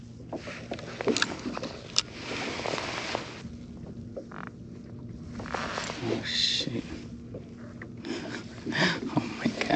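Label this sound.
fishing reel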